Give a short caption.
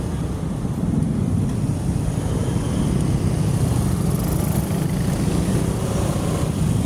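Road traffic at close range: motor scooters and cars running around the listener, a steady low rumble with no single event standing out.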